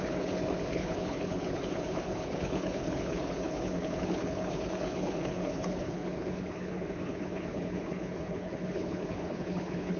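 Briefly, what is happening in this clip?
Small piston air compressor of a nebulizer running with a steady hum.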